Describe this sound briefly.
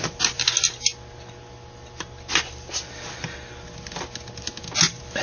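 Small metal parts of a Carter AFB carburetor being handled on a workbench.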